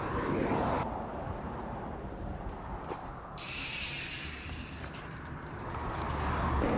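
A mountain bike being handled and wheeled into place, with a brief high hissing buzz that starts and stops sharply about halfway through and lasts around a second.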